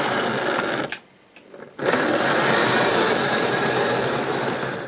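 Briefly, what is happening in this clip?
Tri-ang model train running on sectional track.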